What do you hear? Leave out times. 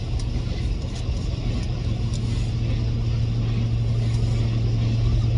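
Steady low drone of a vehicle on the move, heard from inside the cabin: engine and road noise with a constant low hum.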